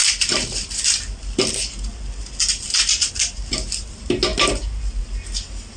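Kitchen knife cutting pieces off an onion held in the hand: a run of short, irregular crisp cuts.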